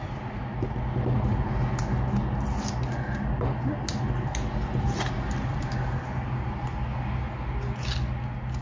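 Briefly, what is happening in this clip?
Hands pressing and rubbing a taped white cardstock panel flat onto a card: paper rustling and scraping.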